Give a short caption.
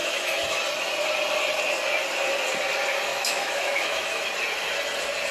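Battery-powered toy train running around its plastic track: the steady whir of its small motor and the rattle of its wheels.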